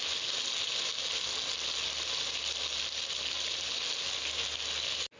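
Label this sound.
sizzling food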